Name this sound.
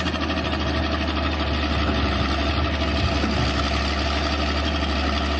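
excavator engine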